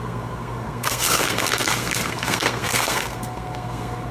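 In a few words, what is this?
plastic bag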